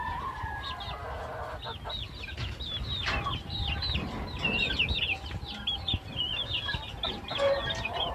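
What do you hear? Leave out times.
Caged domestic chickens clucking and calling.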